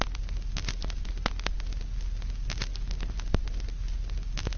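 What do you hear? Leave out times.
Crackling static.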